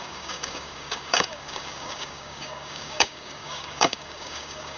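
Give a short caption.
Curved-blade chopping tool (a traditional 'aldi') striking side branches off a standing sapling, cutting into green wood.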